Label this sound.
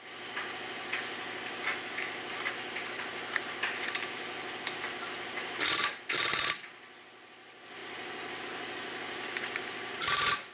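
impact wrench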